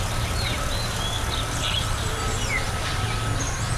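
Outdoor garden ambience: scattered short bird chirps and calls over a steady low hum.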